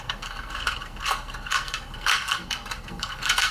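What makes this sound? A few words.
puzzle cube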